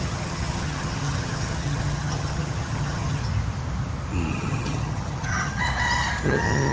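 A rooster crows near the end: one long call with several held pitches, preceded by a short call about four seconds in. Underneath there is a steady low rumble and hiss.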